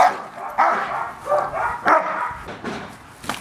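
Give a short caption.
Two leashed guard dogs barking at an agitator during aggression training, in rapid overlapping barks.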